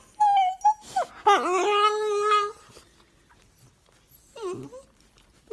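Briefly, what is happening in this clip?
A tricolour (Prince Charles) Cavalier King Charles spaniel making a run of whining, moaning yowls that bend up and down in pitch.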